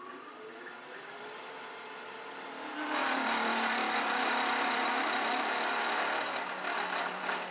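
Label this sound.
wood lathe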